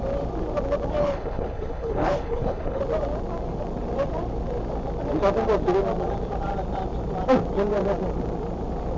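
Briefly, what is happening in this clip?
A parked bus's idling engine rumbling steadily under indistinct chatter of passengers, recorded loud and distorted, with a few sharp knocks scattered through.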